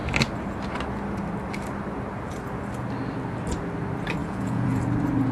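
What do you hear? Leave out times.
Keys jangling and clicking in the locks of an Airstream travel trailer's aluminium entry door.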